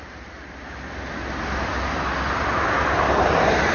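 A vehicle passing by. Its noise swells over about two seconds and then holds, over a steady low rumble.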